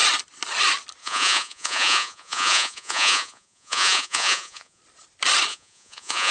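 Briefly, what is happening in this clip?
Manual hand drill boring, a rasping grind in repeated strokes.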